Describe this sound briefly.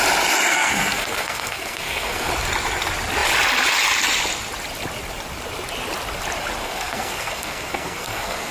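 Small sea waves washing in over rocks and pebbles at the shoreline, over a steady wash of water.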